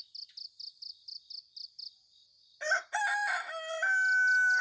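Crickets chirping in an even pulse of about four chirps a second. About three seconds in, a rooster crows once, a loud call of about two seconds.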